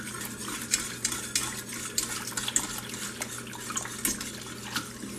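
Wire whisk stirring cream into a sauce in a stainless steel Instant Pot inner pot, the wires ticking quickly and unevenly against the pot.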